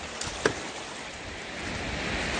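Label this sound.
stream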